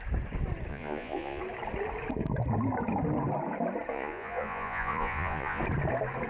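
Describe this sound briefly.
Muffled underwater sound of swimming-pool water, heard from beneath the surface: churning water, bubbles and low rumbling from swimmers moving close by.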